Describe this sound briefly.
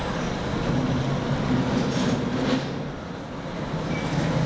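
Steel roller coaster cars rumbling along the track, swelling and fading as they pass, with scattered clacks and clatters.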